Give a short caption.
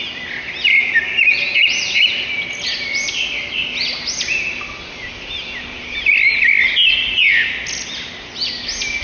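Small birds singing.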